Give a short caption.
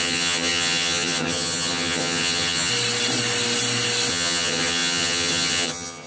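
Metal lathe running with a parting tool cutting a groove into a large aluminium blank, a steady hissing cut over a steady motor tone and hum.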